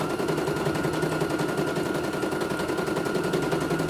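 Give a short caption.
CNY E900 computerized embroidery machine stitching a design.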